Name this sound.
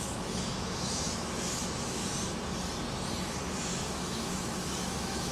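steam locomotive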